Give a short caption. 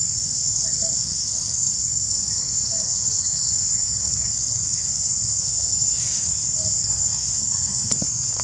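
Steady, high-pitched drone of an insect chorus in forest, unbroken throughout.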